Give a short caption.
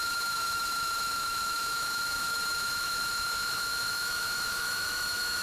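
FPV quadcopter's brushless motors and propellers giving a steady high-pitched whine at a near-constant throttle.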